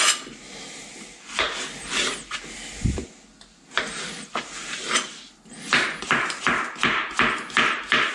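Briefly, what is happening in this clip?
Chef's knife cutting through a zucchini onto a plastic cutting board: a few separate cuts.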